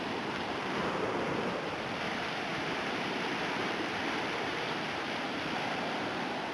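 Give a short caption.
Small Black Sea waves breaking and washing up a sandy beach: a steady hiss of surf that swells a little as each wave comes in.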